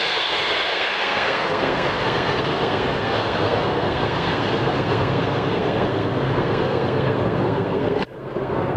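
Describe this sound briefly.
A passenger train hauled by a ChS7 electric locomotive passes through at speed.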